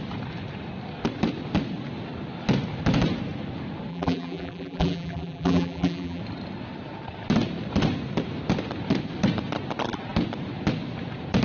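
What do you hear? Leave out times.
Aerial fireworks shells bursting overhead in a rapid, irregular run of sharp bangs, several often close together, over a continuous background rumble.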